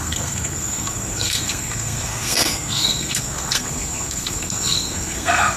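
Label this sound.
rooster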